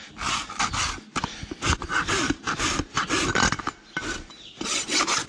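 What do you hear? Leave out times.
Farrier's rasp filing a horse's overgrown hoof wall in quick, regular back-and-forth strokes, trimming down a hoof grown large with chronic laminitis.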